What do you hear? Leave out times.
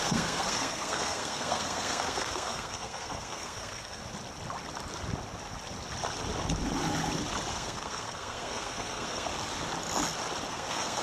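Water rushing and splashing along the hulls of a Taipan sailing catamaran, with wind buffeting the microphone.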